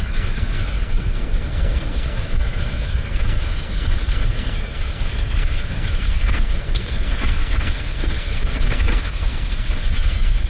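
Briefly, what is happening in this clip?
Dog sled gliding along a snowy trail behind a running team: a steady rushing of the runners on the snow under a low rumble, with a few sharper knocks from the sled.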